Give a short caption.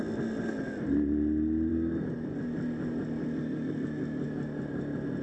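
Jawa motorcycle engine running under way, heard from on the bike.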